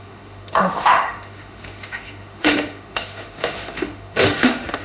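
Kitchen handling clatter: a series of irregular knocks and clinks as vegetable pieces are taken out of and moved around a food chopper's bowl.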